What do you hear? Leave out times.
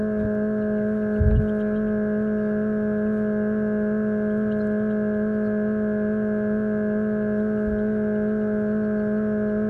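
Steady hum of an egg incubator's fan motor, several even tones held unchanged.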